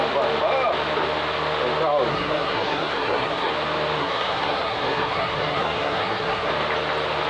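Electric fan running with a steady hum under the shed roof, with brief bits of talk in the background near the start and about two seconds in.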